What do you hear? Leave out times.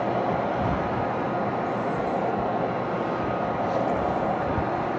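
Induction cooktop's cooling fan running steadily while it heats an empty pan.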